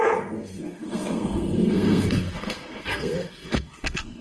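A dog barks once at the start, then makes a low rumbling sound for about a second and a half. Three sharp clicks or knocks follow near the end.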